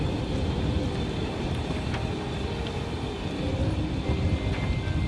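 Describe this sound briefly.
Strong wind of about 30 knots buffeting the microphone on an open sailboat cockpit: a dense, rumbling rush, heaviest in the low end and gusting unevenly.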